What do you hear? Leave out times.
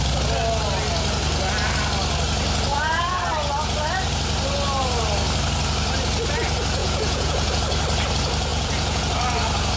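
Harley-Davidson V-twin motorcycle engine idling steadily throughout, with voices calling out over it now and then.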